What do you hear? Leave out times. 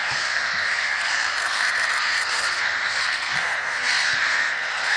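A large flock of birds calling all at once, a dense, continuous chorus of overlapping calls with no single voice standing out.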